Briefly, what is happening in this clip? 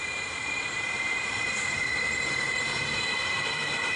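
Stadler FLIRT electric commuter train rolling slowly past while slowing for its station stop.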